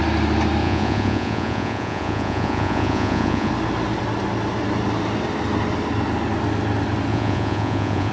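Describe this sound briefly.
Heavy diesel engines of a motor grader and a truck it is towing, running steadily under load as the truck is pulled through deep mud.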